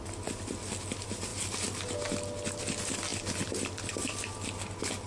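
Grated cheese being shaken from a shaker container over a salad: a run of quick, irregular light taps and clicks with a faint hiss of the powder falling.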